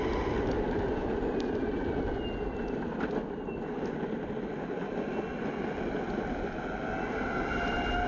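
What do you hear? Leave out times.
Backfire Zealot electric skateboard riding along with a steady rolling rumble from its wheels and a thin whine from its motors.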